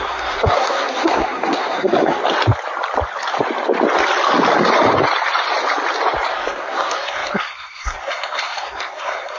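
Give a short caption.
Small waves lapping and gurgling against the rocks at the water's edge, rising and falling irregularly.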